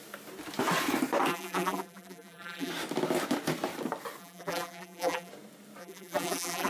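Cardboard boxes and packaging being handled and moved on a table: irregular rustling and scraping, with a few short knocks.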